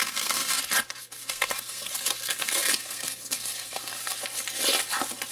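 Paper bubble mailer being slit open with a folding knife and crinkling and rustling as a small cardboard box is pulled out of it.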